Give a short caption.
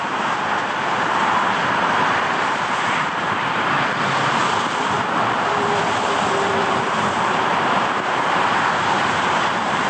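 Twin jet engines of a Boeing 777-200ER at takeoff thrust, heard from a distance as a steady rushing noise through the takeoff roll, liftoff and climb-out.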